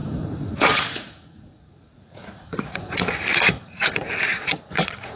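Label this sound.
air rifle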